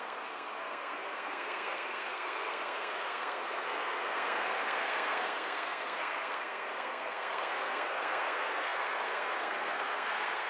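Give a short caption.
City street traffic heard from inside a car: a steady rush of engines and tyres.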